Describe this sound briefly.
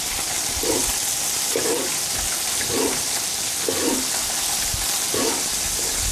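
Turbot frying in olive oil in a pan, a steady sizzle.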